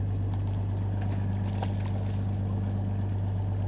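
Fishing boat's engine running steadily, a deep even hum, with a few light splashes and ticks from a landing net being worked in the water about two seconds in.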